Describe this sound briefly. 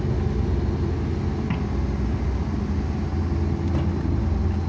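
Backhoe loader's diesel engine running steadily at low revs while the backhoe arm digs slowly, with a few light clicks and knocks from the bucket working the soil.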